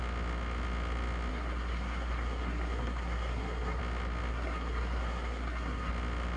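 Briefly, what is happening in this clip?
Air conditioner running steadily: a deep even hum with a faint high tone and a whooshing hiss of moving air above it.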